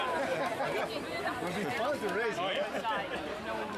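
Several people talking and chatting at once, voices overlapping.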